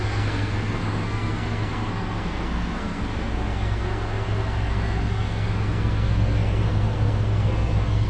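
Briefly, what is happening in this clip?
An engine running steadily under travel, a constant low hum under an even rushing noise.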